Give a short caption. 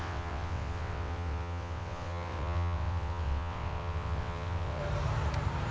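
2015 Ford F-550 truck's engine idling steadily.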